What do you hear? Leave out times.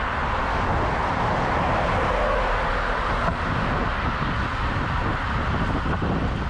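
Steady traffic noise of cars on a busy multi-lane road, heard from a moving bicycle, with a constant low rumble under it.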